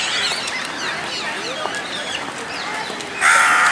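Many birds chirping and calling at once in short rising and falling notes. A loud honk lasting under a second cuts in near the end.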